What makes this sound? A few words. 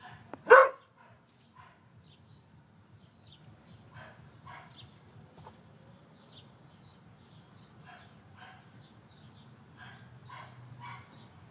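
dog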